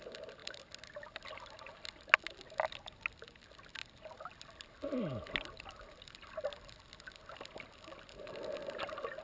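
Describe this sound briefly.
Shallow reef water heard through an underwater camera housing.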